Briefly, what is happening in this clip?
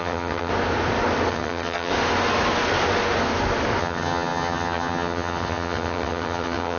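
Volvo EC210 excavator's diesel engine running steadily, with a shifting hydraulic whine, while a LogMax 7000XT harvester head feeds and delimbs a eucalyptus log.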